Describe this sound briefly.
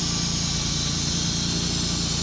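Wood-Mizer LT35 bandsaw mill running steadily, its engine driving the band blade through a log as the head travels along the cut.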